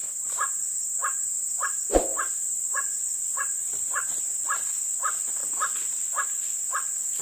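White-breasted waterhen (ruak-ruak) calls repeated about twice a second, over a steady high insect buzz, with one sharp thump about two seconds in.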